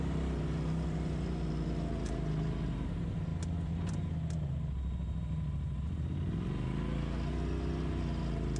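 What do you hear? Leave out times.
Polaris RZR side-by-side's twin-cylinder engine running at trail speed, its pitch rising and falling again and again as the throttle is eased on and off, with a few light clicks.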